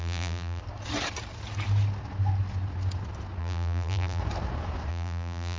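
Dead tree branches being pulled and dragged through brush and roof debris, with scattered cracks, scrapes and rustles of twigs. A longer rustle comes about half a second in and a few dull thuds around one and a half to two and a half seconds in.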